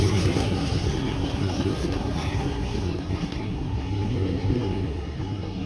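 Union Pacific intermodal freight train rolling past close by: a steady low rumble of double-stack container cars on the rails, easing off slightly as the locomotive moves away.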